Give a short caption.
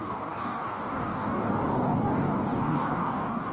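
A road vehicle going past.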